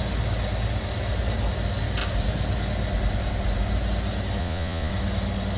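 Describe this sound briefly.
Rolls-Royce Dawn's twin-turbo V12 idling steadily, a low even hum.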